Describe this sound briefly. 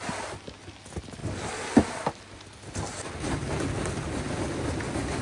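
Snowstorm noise: wind and snow pattering steadily, broken by several sharp knocks.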